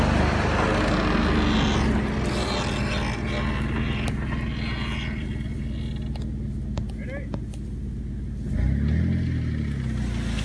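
Engine of the towing rig running at a steady idle, revving up and settling back about nine seconds in.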